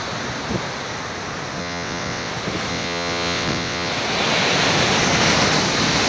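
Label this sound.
ocean waves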